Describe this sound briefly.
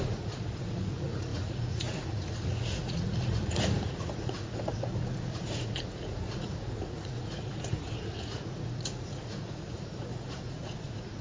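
Close-miked chewing and mouth sounds of a person eating puri dipped in ghugni.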